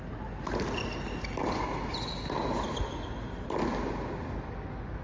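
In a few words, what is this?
tennis ball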